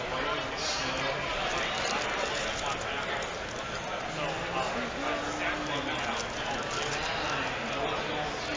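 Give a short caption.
Steady babble of many voices in a crowded convention hall, with scattered crinkles and clicks of foil trading-card pack wrappers being torn open and handled close by.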